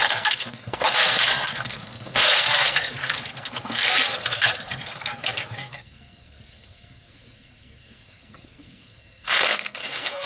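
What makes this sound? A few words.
snail shells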